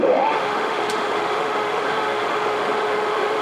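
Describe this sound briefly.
Engine lathe with a geared headstock starting up.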